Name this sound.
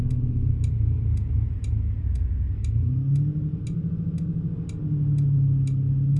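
turn signal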